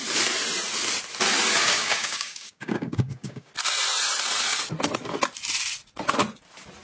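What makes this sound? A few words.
pouring rice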